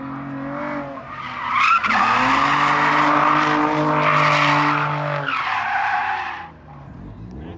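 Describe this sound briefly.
A drifting car sliding through a corner, its engine revving hard and rising and falling with the throttle while the tyres squeal.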